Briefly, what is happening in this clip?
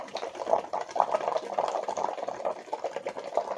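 Air blown through a straw into a cup of dish-soap water, a fast crackling bubbling as foam builds up. It comes in three long blows.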